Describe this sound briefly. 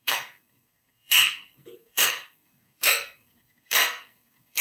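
A pair of plastic spoons clacking in a slow, steady rhythmic pattern, struck in turn against the hand, arm and thigh.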